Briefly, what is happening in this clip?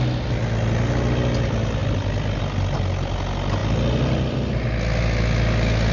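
Mahindra Yuvo 415 DI tractor's four-cylinder diesel engine running under load as it pulls a trolley heaped with mud, its note rising and falling with engine speed.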